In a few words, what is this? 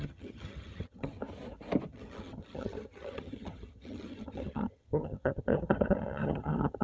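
steam cleaner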